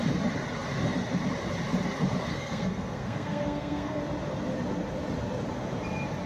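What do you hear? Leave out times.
Rumble and clatter of trains on rails, heard from the door of a moving train.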